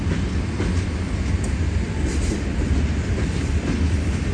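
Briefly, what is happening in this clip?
ED4M electric multiple unit approaching on the station tracks: a steady low rumble of the train running over the rails.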